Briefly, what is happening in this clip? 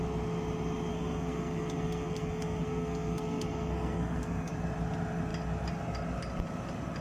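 Putzmeister M 42-4 truck-mounted concrete pump running steadily, its engine and hydraulics droning with a whine while the boom is moved.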